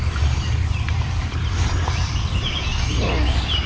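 Outdoor ambience of short, faint bird chirps over a steady low rumble, with scissors cutting through EPDM rubber roofing membrane close by.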